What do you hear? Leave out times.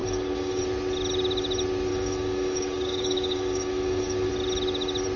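Night chorus.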